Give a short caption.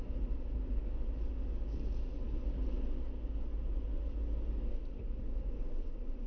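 Steady low rumble of engine and road noise inside the cabin of a 2018 Mitsubishi Triton HDX pickup on the move.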